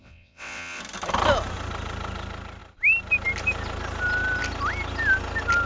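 Tractor engine sound running steadily with a fast, even pulse, starting about half a second in. From about halfway, several high whistled chirps and glides sound over it.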